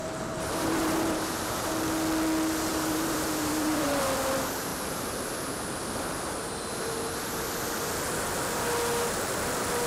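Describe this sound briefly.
Radio-controlled Me 163 Komet model in flight: heavy wind rush over the on-board camera's microphone, with the steady whine of its electric motor and propeller.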